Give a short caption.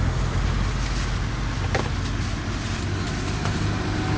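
Road traffic.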